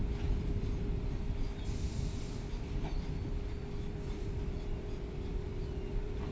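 Freight train of covered boxcar wagons rolling past slowly: a steady low rumble of wheels on the rails with a few light clicks, and a short hiss about one and a half seconds in.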